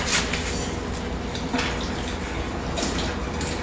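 Sliced raw potatoes being tipped from a plate into a pot of chicken curry with milk, giving a few faint soft splashes and drips over a low steady hum.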